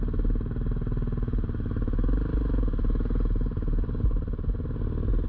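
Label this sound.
motorcycle engine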